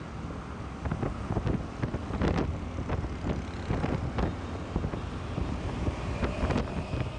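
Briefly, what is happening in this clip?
Wind buffeting the microphone while riding at speed along a busy highway, gusty with frequent thumps, over road noise from the ride and the cars in the next lanes.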